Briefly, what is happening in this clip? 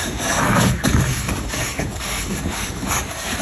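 Cotton rag rubbing over an oil-soaked wooden board, with soft knocks as the board is shifted: excess wood oil being polished off the surface. Faint and irregular.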